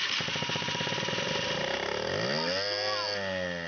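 Small scooter engine running unevenly on vodka sprayed into its intake manifold. It fires in a fast, regular patter for about two seconds, then briefly revs up and drops back: it is barely burning the fuel and keeps faltering.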